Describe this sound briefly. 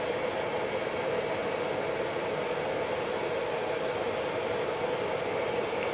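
Steady background hiss with a faint hum, unchanging throughout, with no distinct knocks or handling sounds.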